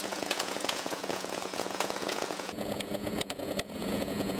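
Paintball marker firing a rapid, irregular volley of sharp pops at a hovering quadcopter. The drone's electric motors and propellers hum underneath, growing stronger a little past halfway.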